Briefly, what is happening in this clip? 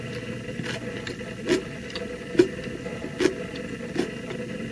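Close-miked chewing of crisp Japanese pickles (tsukemono).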